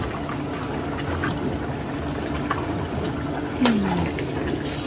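Thick tomato-based stew bubbling in a stainless-steel stockpot while a metal spoon stirs through it, with scattered small clicks and one sharp clink of metal on the pot a little under four seconds in.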